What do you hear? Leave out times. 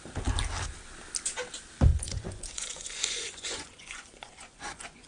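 Close-up eating sounds: biting into and chewing crispy fried chicken, with small crunches and crackles as the pieces are torn apart by hand.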